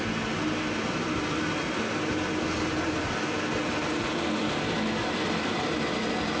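Drill press running steadily while boring shallow flat-bottomed holes into an MDF board with a Forstner bit.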